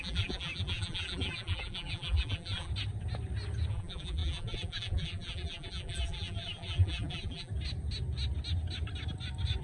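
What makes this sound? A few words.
animal chorus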